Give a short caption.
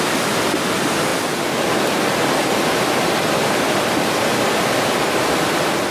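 Shallow mountain stream flowing over rocks.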